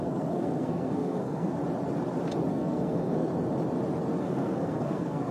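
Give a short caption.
Steady engine, road and wind noise inside a police patrol car driving at high speed.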